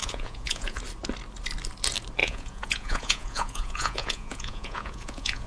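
Cooked crayfish shells being cracked and peeled by hand while the meat is bitten and chewed: a fast, irregular run of crisp cracks and clicks.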